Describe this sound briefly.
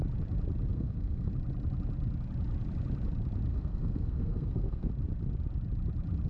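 Mercury Optimax 200 HP two-stroke outboard idling under a steady low rumble of wind on the microphone.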